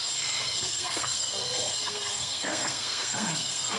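Night insects chirring steadily in a high pitch, with a couple of brief low voices about two and a half and three and a half seconds in.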